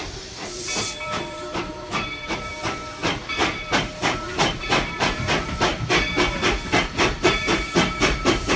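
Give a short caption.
Steam locomotive passing at close range, its exhaust chuffing in a rapid, even beat over the hiss of steam.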